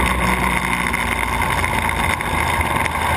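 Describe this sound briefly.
Buell XB12S's air-cooled 1203 cc V-twin engine running at cruising speed, its pitch drifting slightly up and down with the throttle, under steady wind and road noise from a camera mounted on the bike.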